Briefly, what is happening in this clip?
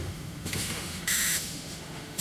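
Toilet paper production-line machinery running with a steady hum and scattered clicks and knocks.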